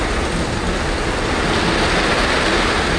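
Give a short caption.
Heavy rain falling on a moving car's windscreen and roof, with tyre hiss on the flooded road and the windscreen wipers sweeping, heard from inside the cabin.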